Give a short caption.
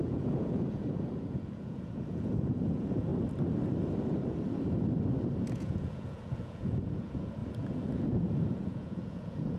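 Wind buffeting the microphone.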